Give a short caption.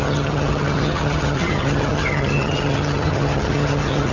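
A steady low hum.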